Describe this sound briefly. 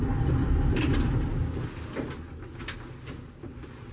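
Vintage R&O hydraulic elevator car travelling down with a low, steady rumble.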